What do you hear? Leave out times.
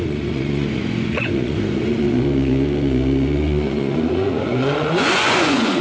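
MV Agusta F4 sportbike's inline-four engine, fitted with an aftermarket twin-can exhaust, revved on the stand.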